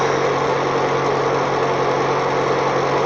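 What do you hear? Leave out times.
Steady background hum with hiss, an unchanging room tone with no distinct events.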